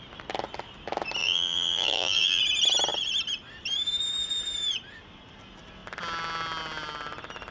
United States Minor Outlying Islands - Laysan albatross dancing ...
Laysan albatross dancing ... Sand Island ... Midway Atoll ... calls and bill clapperings ... open Sony ECM 959 one point stereo mic to Sony Mini disk ... warm ... sunny ... blustery morning ...
27 December